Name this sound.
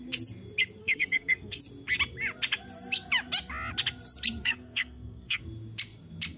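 shrike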